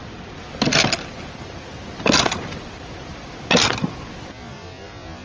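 Hands handling a bamboo-and-wire cage trap: three short scraping rattles about a second and a half apart.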